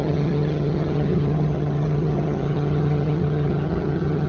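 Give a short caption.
A motorboat's engine running steadily at an even pitch.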